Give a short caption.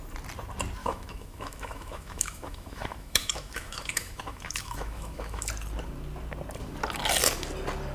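Close-up eating sounds: a mouthful of boiled pork intestines wrapped in a raw cabbage leaf being bitten and chewed, with crisp crunches and many small wet clicks.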